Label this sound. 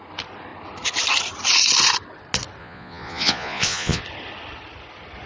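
handling noise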